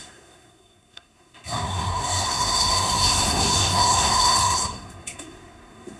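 Thyssen hydraulic elevator's automatic doors opening on arrival: a loud, steady metallic whine and rush that starts abruptly about one and a half seconds in and stops about three seconds later. Two faint clicks come before it.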